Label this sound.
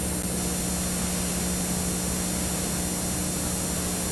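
tape hiss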